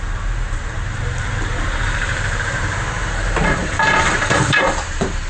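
Large potter's wheel spinning with a steady low rumble. About three and a half seconds in come a few loud knocks and clatters.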